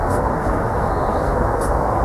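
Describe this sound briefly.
Black permanent marker writing on a metal can: a long run of short scratchy strokes over a steady low background noise.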